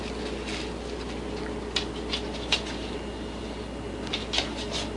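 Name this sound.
plastic bag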